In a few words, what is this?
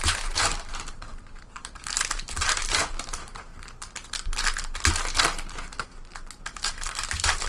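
card pack wrapper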